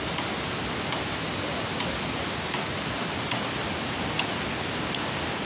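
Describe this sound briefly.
Steady rushing noise of a swollen, flooding river.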